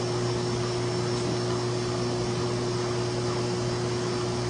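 Steady electrical hum, a low drone with a fainter higher tone, over a soft hiss.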